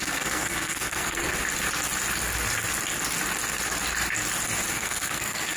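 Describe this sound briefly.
Battered banana fritters deep-frying in hot oil in a wok: a steady sizzle and crackle, with a few louder pops.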